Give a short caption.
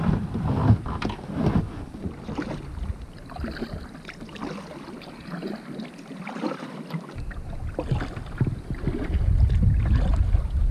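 Pelican plastic kayak being loaded and paddled.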